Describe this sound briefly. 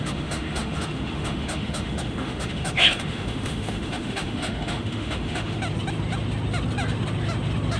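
Many birds calling at a nesting colony: a steady din of short calls.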